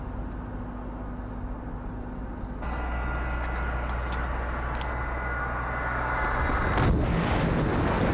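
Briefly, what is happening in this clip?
Car driving on a wet highway: a steady hum of engine and tyres on wet asphalt.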